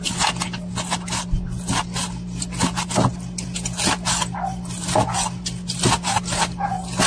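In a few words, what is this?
stirring and knife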